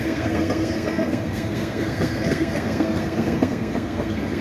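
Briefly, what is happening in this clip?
Freight train of loaded container cars rolling past at steady speed, its wheels rumbling and clicking over the rail joints.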